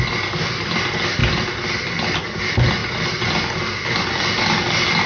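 Hand-cranked chrome pasta machine rolling a sheet of dough thinner at setting 5, the crank turning the steel rollers with a steady low rhythmic rattle of the gears. A few soft knocks, the sharpest about two and a half seconds in.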